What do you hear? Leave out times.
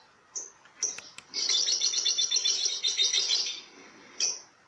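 Budgerigar chattering: quick high chirps and short calls, with several longer runs of rapid warbling.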